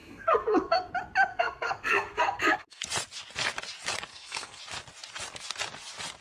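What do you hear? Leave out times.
People laughing in several separate bursts.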